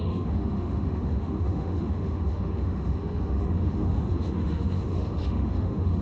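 Steady low rumble of road and engine noise inside a moving vehicle's cabin, an even drone that sounds much like an airliner cabin in flight.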